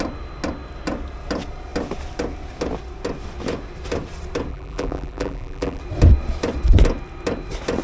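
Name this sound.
fuel pump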